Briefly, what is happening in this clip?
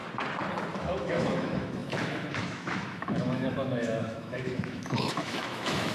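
Hockey stick knocking and scraping on a worn wooden gym floor: a string of irregular thuds and knocks in a large empty hall, with voices and laughter in between.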